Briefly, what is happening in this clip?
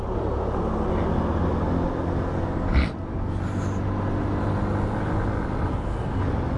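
Motorcycle engine running while riding at steady speed, heard with road and wind rumble, the engine note shifting a little.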